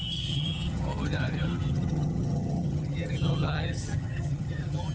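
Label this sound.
auto-rickshaw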